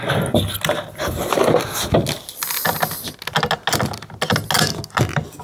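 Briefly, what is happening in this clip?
Clicks and metallic rattles of a Savage Mark II bolt-action .22 rifle being handled at the bench, with rustling in between.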